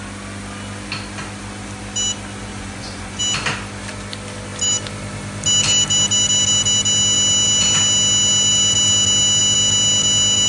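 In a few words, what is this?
laser machine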